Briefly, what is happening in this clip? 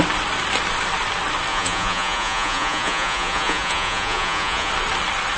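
Chopped vegetables sizzling steadily in oil in a clay kadai as they cook, with a few faint scattered pops and clicks.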